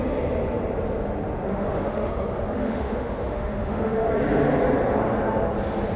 Bismarckstraße, Universität Mannheim, Deutschland - Universität Mannheim, Empfangshalle
Empfangshalle, Menschen, Gespräch, Schritte, Hall
Baden-Württemberg, Deutschland, 4 June 2022